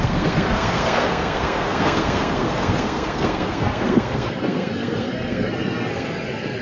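Sea waves washing and lapping, with wind buffeting the microphone. About four and a half seconds in, the sound turns duller and a little quieter.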